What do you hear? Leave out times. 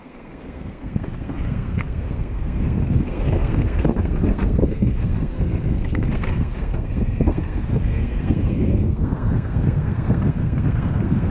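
Wind buffeting an action camera's microphone as a mountain bike rides fast down a dirt trail, with the tyres rolling on the ground and the bike's frequent rattles and knocks over bumps.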